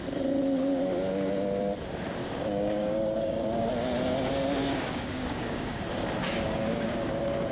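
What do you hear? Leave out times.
KTM motocross bike's engine, heard from the rider's seat, revving up and dropping back again and again with throttle and gear changes.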